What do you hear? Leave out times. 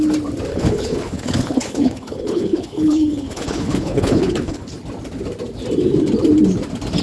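Several fancy pigeons cooing continuously, many overlapping low coos from different birds.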